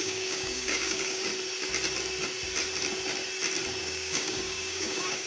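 Electric hand mixer on its stand running steadily at speed, beaters whirring in the mixing bowl, with scattered clicks and knocks.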